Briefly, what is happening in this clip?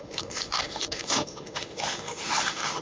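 Foil trading-card pack wrappers being torn open and crumpled by hand: irregular crackling and tearing rustles, with a couple of brief pauses.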